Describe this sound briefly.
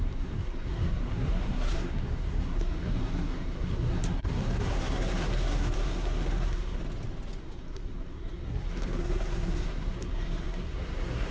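Boeing 777 freighter flight deck during the takeoff, engines at takeoff thrust.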